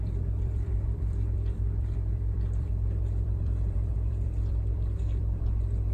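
Steady low hum of aquarium equipment, with faint ticking from the bubbles of an air stone rising through the tank water.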